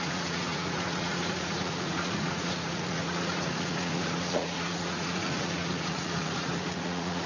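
A steady, unchanging rushing noise over a constant low hum, like a machine running.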